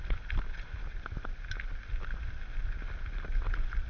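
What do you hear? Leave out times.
Mountain bike riding fast down a gravel trail: wind buffets the microphone with a steady low rumble while the tyres run over loose stones and the bike rattles and clicks over bumps.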